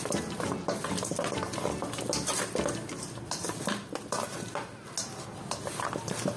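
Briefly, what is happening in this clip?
Wooden chopsticks stirring and tossing marinated duck pieces in a stainless steel bowl, making many irregular clicks and taps of wood against metal.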